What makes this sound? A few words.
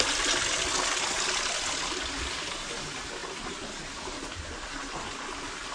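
stream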